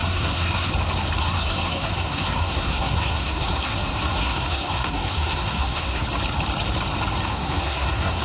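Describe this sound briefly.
Steady trickle of water running over the stones of a rocky stream bed, with a low rumble underneath.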